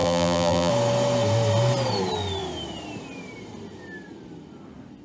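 Dirt Devil Breeze bagless upright vacuum cleaner running steadily, then switched off about one and a half seconds in; its motor whine falls in pitch and fades as it spins down.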